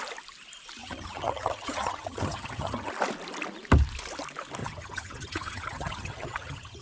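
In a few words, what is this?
kayak paddling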